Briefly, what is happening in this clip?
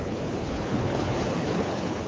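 Small sea waves breaking and washing up a sandy beach.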